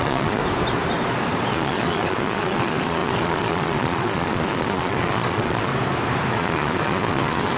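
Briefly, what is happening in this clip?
Steady hum and rumble of city traffic heard from high above.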